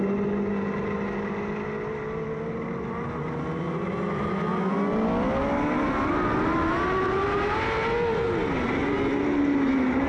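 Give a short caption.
Onboard sound of a micro sprint car's engine at racing speed, its pitch rising and falling as the throttle comes on and off.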